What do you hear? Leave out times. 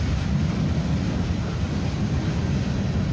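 Freight train's covered hopper and autorack cars rolling past close by: a steady rumble of steel wheels on rail.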